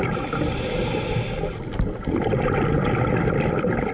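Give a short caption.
Scuba diver breathing through a regulator underwater.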